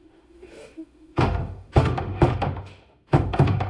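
Two bursts of loud, rapid thumping and clattering: the first comes about one and a half seconds in, the second near the end, after a quiet start.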